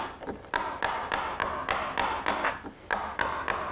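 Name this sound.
mallet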